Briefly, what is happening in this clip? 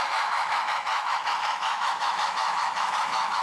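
Model train running on the layout: a Bachmann Spectrum 4-6-0 ten-wheeler steam locomotive with factory Tsunami sound pulling freight cars, giving a steady running noise with fast, even ticking.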